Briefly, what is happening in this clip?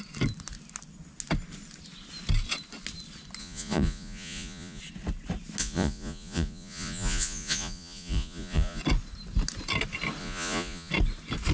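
Hand pickaxe striking and scraping into packed earth at the bottom of a pit.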